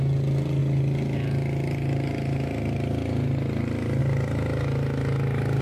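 An engine running steadily at idle: a constant low hum with no change in speed.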